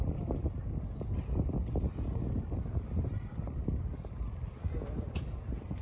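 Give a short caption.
Wind buffeting the microphone, a loud irregular low rumble with gusty crackles.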